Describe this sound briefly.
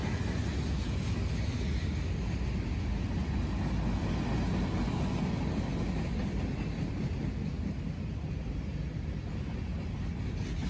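Freight cars of a mixed freight train (covered hoppers and tank cars) rolling past close by: a loud, steady rumble of steel wheels on the rails.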